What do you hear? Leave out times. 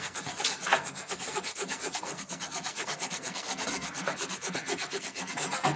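Hand tool scraping and shaving the wooden braces of a lattice-braced guitar top. It starts with a few separate strokes.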